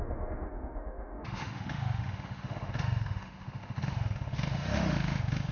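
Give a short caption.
Dirt bike engine revving up and down with the throttle as the rider lifts the front wheel into a wheelie.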